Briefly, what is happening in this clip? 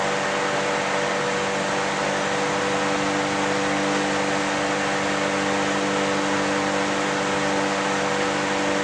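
Steady hiss with a constant electrical hum and no distinct events: the room tone of a still, dark room.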